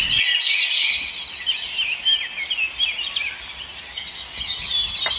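Many small birds chirping and twittering together, a dense chorus of short, high calls overlapping one another.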